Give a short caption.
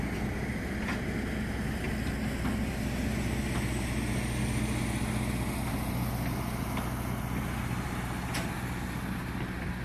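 Illinois Central Gulf GP8 diesel-electric locomotive, with an EMD 567-series two-stroke diesel, rumbling as it pulls a string of passenger coaches past.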